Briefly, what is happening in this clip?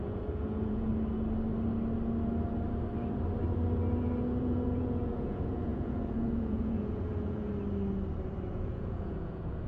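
Peterbilt semi truck's diesel engine running steadily with a low rumble.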